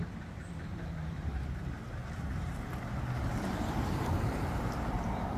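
A car driving past close by, its engine and tyre noise swelling from about halfway through, over a steady low hum.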